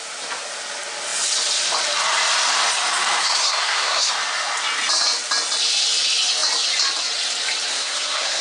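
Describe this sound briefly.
Stir-fry of greens in a wok over a high gas flame.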